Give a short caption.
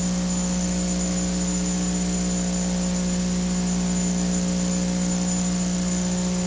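Steady electrical mains hum with a faint hiss underneath, at an unchanging level.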